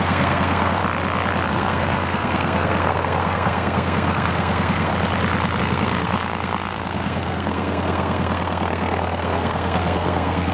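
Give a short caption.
Spartan 7W Executive's Pratt & Whitney R-985 Wasp Junior nine-cylinder radial engine running at low power as the aircraft taxies on grass.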